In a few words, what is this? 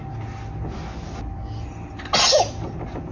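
baby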